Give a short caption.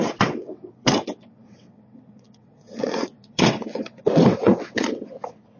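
A white cardboard box being handled and opened.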